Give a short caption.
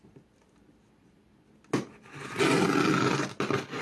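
Packing tape on a cardboard shipping box being slit with a pocket knife and torn open, with crackling tape and rustling cardboard. It starts with a few faint taps and scrapes.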